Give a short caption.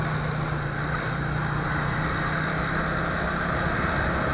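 TVS Apache RTR 180 motorcycle's single-cylinder engine running at a steady cruise under wind and road noise.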